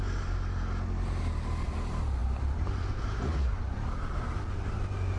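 Kawasaki Versys 1000 inline-four engine running under way, loud and steady, with wind rumble on the helmet microphone.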